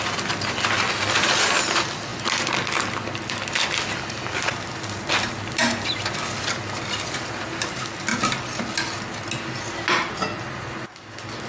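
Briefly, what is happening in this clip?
Wire whisk stirring polenta in a stainless steel pot, scraping and clicking against the metal as the cornmeal thickens.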